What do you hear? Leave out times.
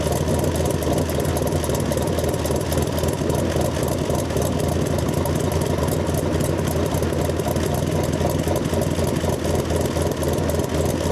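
1966 Corvette Stingray's 427 big-block V8 idling through side-mounted exhaust pipes, just after starting, at about 1,500 rpm.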